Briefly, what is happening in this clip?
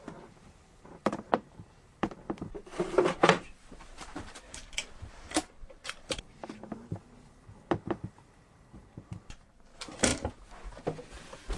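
Wooden drawers and a wooden chest being opened and rummaged through: scattered knocks and clicks with short sliding scrapes.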